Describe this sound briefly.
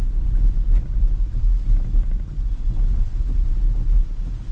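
Steady low rumble inside a Tesla's cabin while driving through a heavy rainstorm: rain on the roof and glass, and tyres on the wet road.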